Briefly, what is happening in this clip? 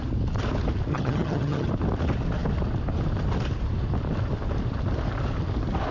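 Steady, loud wind noise buffeting a camera microphone carried on a moving mountain bike.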